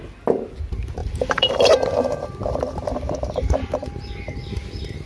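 A metal cooking pan clanks down onto a clay stove, then chopped figs are tipped into it. The pieces clatter and patter against the metal, densest about two seconds in, and the pan rings on for a few seconds.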